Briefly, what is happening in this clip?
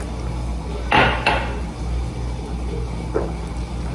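A person drinking psyllium and water from a glass.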